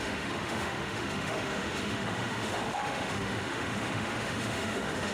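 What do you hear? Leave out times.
Freight train of covered hopper cars rolling past close by.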